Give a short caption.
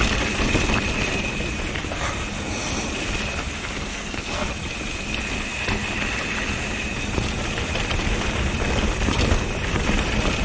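Mountain bike rolling fast down a dry dirt trail: tyre noise and rumble over the ground with wind buffeting the microphone, a few sharp knocks from bumps, and a thin high whine that comes and goes.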